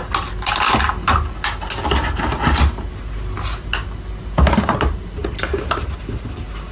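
Clicks and rustles of hands handling a clear plastic accessory tray and cardboard packaging: a quick run of short clicks, another cluster about four and a half seconds in, then quieter.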